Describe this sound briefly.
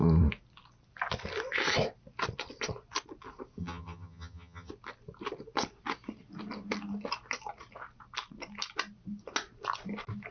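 A man chewing a mouthful of homemade cheeseburger: a steady run of quick, wet smacking and crunching mouth sounds.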